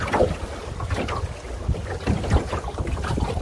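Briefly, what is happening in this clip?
A small open sailboat, a Drascombe Lugger, under sail with water sloshing and splashing irregularly along its hull, while gusts of wind rumble on the microphone.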